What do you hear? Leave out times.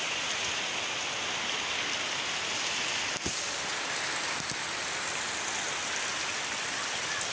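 Heavy typhoon downpour: a steady, loud rush of rain on leaves and ground, with water streaming off a roof edge.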